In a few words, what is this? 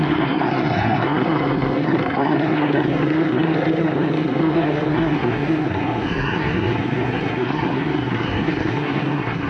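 combine harvester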